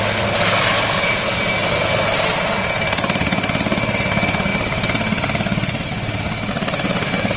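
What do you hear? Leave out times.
IAR 330 Puma military helicopter flying low past, its rotor noise steady and loud. A high turbine whine runs over it and dips slightly in pitch as the helicopter passes.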